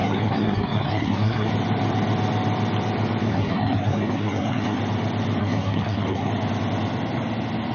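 Diesel engine of a loaded Mercedes-Benz log truck running steadily as the truck works through deep mud.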